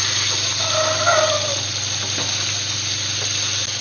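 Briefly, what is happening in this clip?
Hot oil sizzling loudly as marinated fish and prawns fry in coconut oil.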